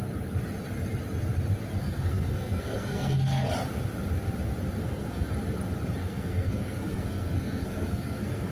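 Steady low rumble of a road vehicle's engine and tyres heard from inside while driving, with a brief louder swell about three and a half seconds in.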